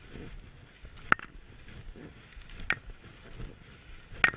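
Footsteps and rustling through damp rough undergrowth, the plants brushing against clothing, with a sharp brush or step every second or two and a quick flurry of them near the end. A brief high chirp sounds at the very end.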